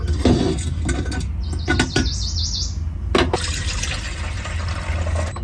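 Kettle set down on an induction hob with a knock, then a couple of clinks as its lid comes off, followed by water poured into the kettle for about two seconds. A bird chirps in the background partway through.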